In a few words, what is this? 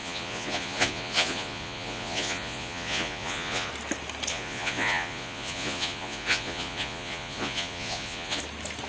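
clay patting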